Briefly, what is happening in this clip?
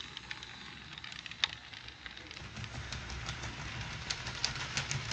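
HO-scale model train running on sectional track: the small wheels click rapidly over the rail joints above a low motor and running hum.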